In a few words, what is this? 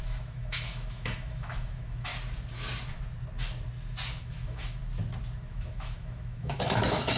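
cupboard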